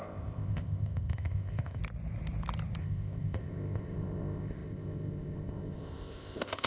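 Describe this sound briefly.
An armoured vehicle's engine runs with a steady low rumble as it drives.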